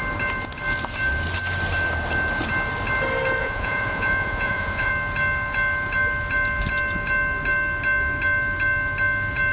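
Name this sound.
crossing bell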